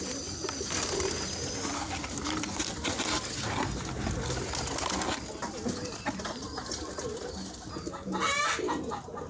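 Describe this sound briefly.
Pigeons cooing, low and repeated.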